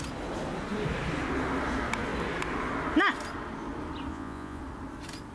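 A single short cry about two and a half seconds in, bending up and down in pitch and the loudest sound here, over a rushing background noise that swells and then fades.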